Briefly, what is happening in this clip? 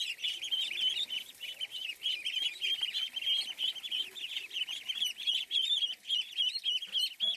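A flock of goslings peeping continuously, many high, rapid cheeps overlapping.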